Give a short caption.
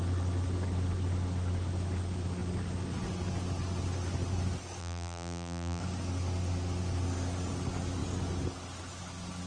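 A boat's motor running steadily with a low hum, dipping in level briefly several times.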